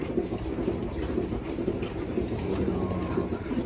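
Steady low mechanical running noise of dairy barn machinery, with a faint short tone about three seconds in.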